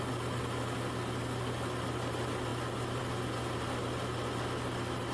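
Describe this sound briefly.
Small motor running steadily, driving a miniature DIY grain mill through a belt, with a loud, even hum.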